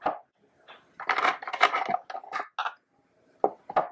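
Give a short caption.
Miniature metal pot and its lid clinking and knocking as they are handled: the lid set on and the pot set down on a toy stove. Separate clatters and short scrapes come in bursts, with pauses between.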